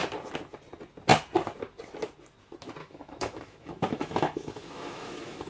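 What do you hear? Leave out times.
Rummaging in a clear plastic storage box of bagged coins: plastic bags rustling, with scattered sharp clicks and knocks from items being moved.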